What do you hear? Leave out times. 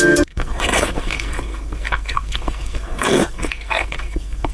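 Close-miked eating of beef bone marrow: many short biting, crunching and chewing sounds as the marrow is eaten from the spoon and from a roasted bone.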